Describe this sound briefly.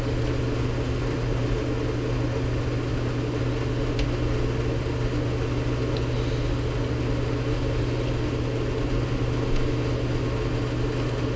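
Steady low mechanical hum of room background noise.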